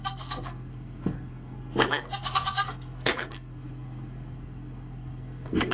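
A goat kid bleating several times in short calls, with a pause of about two seconds before the last one.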